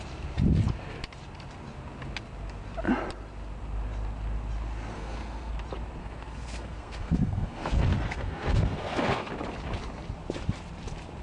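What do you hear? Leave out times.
Plastic sheeting on a garden hoop cover rustling and crinkling in irregular bursts as it is handled and its bungee cords are unhooked, with footsteps on the garden ground in between.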